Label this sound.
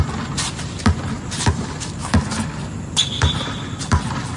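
basketball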